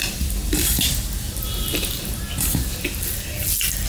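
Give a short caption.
Close-miked wet eating sounds: chewing, lip-smacking and squelching of rice and chicken curry eaten by hand, with the soft squish of fingers mixing food in a steel bowl.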